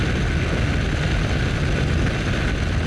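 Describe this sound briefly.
Boeing F4B-2 replica biplane's engine and propeller, fading as the plane flies away overhead.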